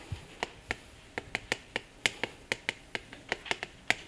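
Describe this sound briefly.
Chalk writing on a chalkboard.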